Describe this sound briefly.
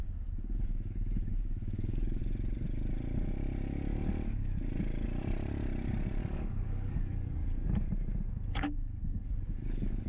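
Dirt bike engine running while the bike is ridden along a trail, its pitch rising and falling with the throttle.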